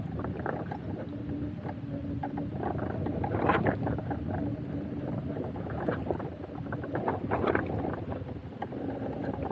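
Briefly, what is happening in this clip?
Electric bike riding over a rutted dirt forest track: steady tyre and frame rumble with sharp jolts over bumps, and a pitched motor hum that comes and goes.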